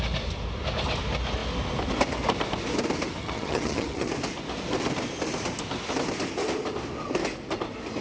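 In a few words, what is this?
freight train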